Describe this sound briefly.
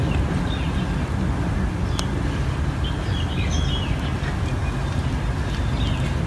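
Open-air background.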